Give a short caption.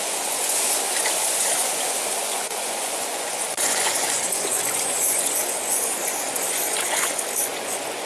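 Steady flow of a river current, with short bursts of splashing at the surface from a hooked brown trout being played on a fly rod.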